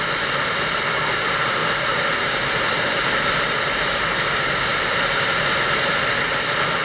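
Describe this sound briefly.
Motorcycle ride heard from an action camera mounted on the bike.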